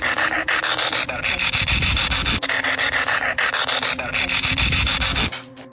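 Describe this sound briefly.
Spirit-box static from a ghost-hunting phone app.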